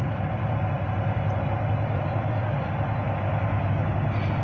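Steady outdoor background noise: a low rumble with a layer of hiss, and two faint high chirps, one about a second in and one near the end.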